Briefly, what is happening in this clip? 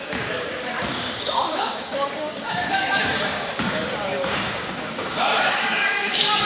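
A basketball being dribbled on a hardwood gym floor, with players and spectators calling out in the echoing gym.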